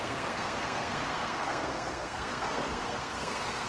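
Road traffic noise from vehicles going by on the street, a steady loud rush with faint voices underneath.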